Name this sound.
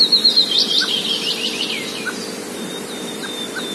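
bird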